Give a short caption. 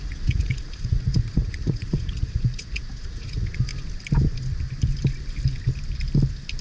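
Muffled underwater sound picked up by a camera in its waterproof housing: a low rumble of moving water with irregular soft thumps, and many faint scattered clicks throughout.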